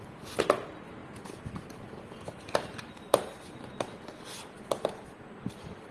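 Cardboard smartwatch box being handled and its printed sleeve slid off: a string of sharp taps and knocks of cardboard packaging with brief rustles, the loudest about half a second in and about three seconds in.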